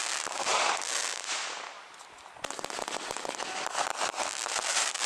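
Multi-shot fireworks cake, many mortar tubes on one fuse, firing. A dense crackling hiss dies away about one and a half seconds in, then a fresh run of rapid sharp pops and crackling starts and fades near the end.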